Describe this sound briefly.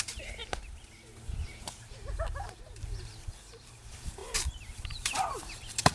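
Foam pool noodles swishing and slapping against each other and against bodies in a mock sword fight: scattered short smacks, with children's brief shouts between them.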